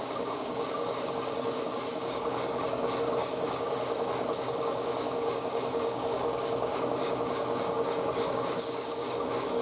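Gravity-feed spray gun hissing as it sprays paint, over a constant hum. The highest part of the hiss drops out for short spells a few times as the spray stops and starts.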